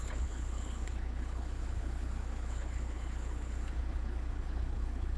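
2012 Mitsubishi Montero Sport's engine idling, a steady low hum heard from inside the cabin.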